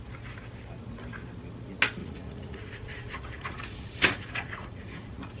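Two sharp clicks about two seconds apart, with a few softer ticks after the second, as a plastic screen protector film is handled over a tablet's glass. A faint steady hum runs underneath.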